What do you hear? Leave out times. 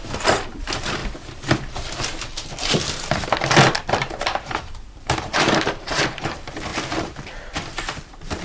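Someone rummaging through papers and things at a wooden desk: rustling paper with irregular knocks and clatter.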